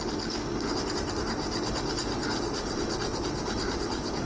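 Needle file worked by hand against a small soldered brass jigging lure, filing lumps of solder off the joint: a faint, steady scratching.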